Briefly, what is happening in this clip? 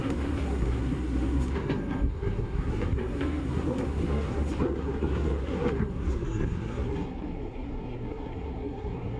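Diesel engines of a Doosan DX300LCA excavator and dump trucks running, with repeated knocks and clatter of rock as the bucket digs into a stone pile.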